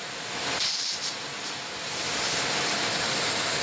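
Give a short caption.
Kärcher K5.55M electric pressure washer. After a few light clicks.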